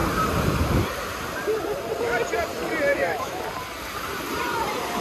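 Small waves breaking and washing up on a sandy beach, a steady surf noise, with the voices of many beachgoers talking around it.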